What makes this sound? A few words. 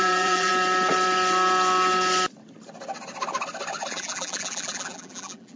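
handsaw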